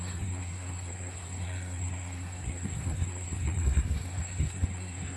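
Outdoor ambience: uneven low rumble of wind on the microphone, with a steady, thin high-pitched trill above it.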